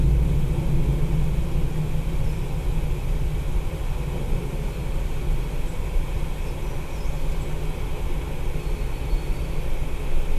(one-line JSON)
{"title": "Vilkabrukiai, Lithuania, study of a tower in the forest", "date": "2018-09-11 17:20:00", "description": "some old forest firefighters (at least I think so) tower. calm evening. two omni mics for ambience and contact mic for vibration", "latitude": "55.60", "longitude": "25.49", "altitude": "114", "timezone": "Europe/Vilnius"}